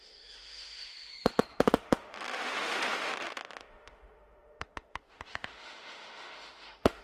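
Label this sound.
fireworks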